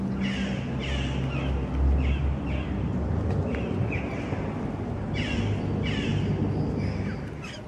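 Kittens mewing: short, high mews that fall in pitch, coming in quick runs with a short pause near the middle and stopping about seven and a half seconds in.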